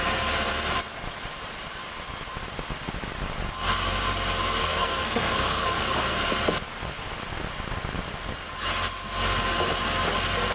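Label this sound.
band saw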